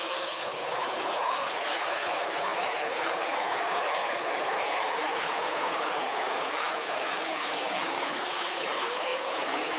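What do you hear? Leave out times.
A pack of 360 winged sprint cars racing, their V8 engines loud and continuous. Many engine notes overlap, rising and falling as the cars get on and off the throttle and pass by.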